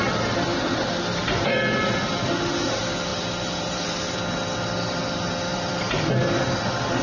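A 40 kJ CNC hydraulic closed-die forging hammer strikes a hot workpiece in the die three times: right at the start, about one and a half seconds in, and after a longer pause about six seconds in. Each blow is a sharp bang followed by metallic ringing, over a steady machine hum.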